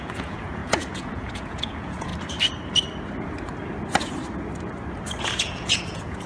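Tennis ball bounces and racket strikes on an outdoor hard court: sharp pops, some with a short ping, as a player readies and hits a serve and a few shots follow. They sit over a steady low background hum.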